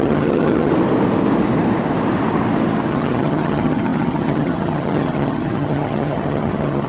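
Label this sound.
helicopter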